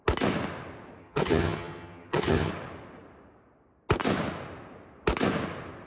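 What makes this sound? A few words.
rifle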